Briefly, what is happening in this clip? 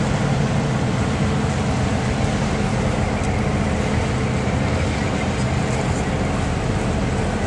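Cruise ship's engines giving a steady low drone with several held hums as the liner passes.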